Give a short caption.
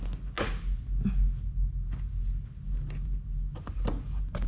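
Plastic toddler trike being handled and rolled: scattered clicks and knocks over a low rumble.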